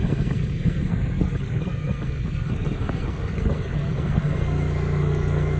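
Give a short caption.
Motorcycle engine running steadily at riding speed, with a steady low rumble of wind and road noise underneath.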